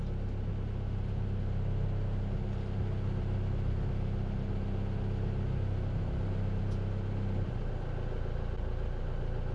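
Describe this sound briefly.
A sailboat's inboard auxiliary engine idling steadily at the dock before casting off.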